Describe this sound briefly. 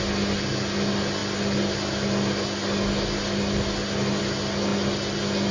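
Logik washing machine in its intermediate spin, the motor running with a steady, even hum.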